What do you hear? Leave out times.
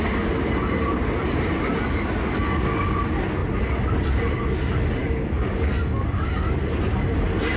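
R46 subway train running through a tunnel, heard from inside the car: a steady, loud rumble of wheels on track, with brief high-pitched wheel squeals several times.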